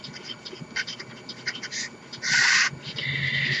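Marker pen writing on paper: faint small taps of letters being formed, then two longer strokes in the second half, the first the louder, as the heading is finished and underlined.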